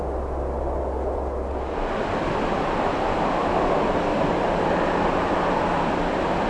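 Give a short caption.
Outdoor noise with a steady low hum.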